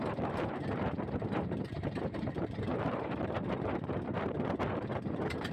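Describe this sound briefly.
Loud, steady rumbling rush of strong wind and rough sea around a small outrigger fishing boat, with no let-up.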